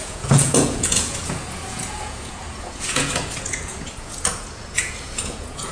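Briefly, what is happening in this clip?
A metal spoon and dishes clinking and scraping on plates as two people eat, in scattered knocks and clicks.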